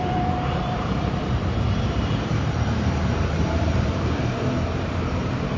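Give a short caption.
Steady low rumble of distant city traffic.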